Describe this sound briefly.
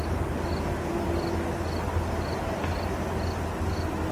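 Open-air lakeside ambience.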